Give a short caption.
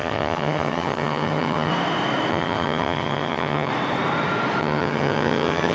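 Jet airliner engines: a whine rises in pitch.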